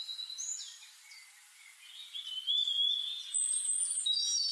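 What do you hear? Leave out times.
Birds singing and calling.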